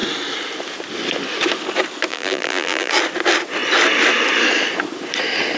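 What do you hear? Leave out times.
Irregular close knocks and clicks with rubbing.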